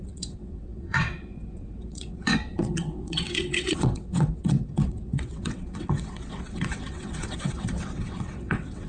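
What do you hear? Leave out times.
A wooden spoon stirring a wet marinade in a stainless steel bowl, scraping and clinking against the metal with occasional sharper knocks.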